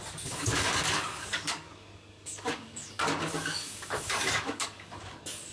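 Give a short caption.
Irregular mechanical clunks and knocks from the installation's moving figures, some sharp and loud.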